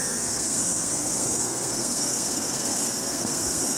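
Steady high-pitched chorus of insects, an unbroken shrill trill, over faint low background noise.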